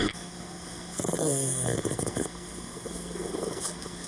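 A pet's single low call of about a second, falling steadily in pitch, about a second in, as a cat and a dog face each other. A few short clicks sound at the very start.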